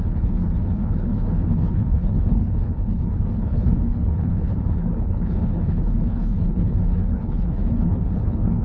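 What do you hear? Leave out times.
A car cruising on a freeway: a steady, even road and tyre rumble with a faint steady tone running through it.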